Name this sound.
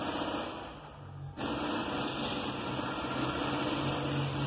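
pouring water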